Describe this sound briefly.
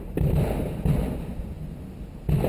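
Aerial firework shells bursting: well over a dozen sharp booms at irregular spacing, some in quick clusters, with crackling between them.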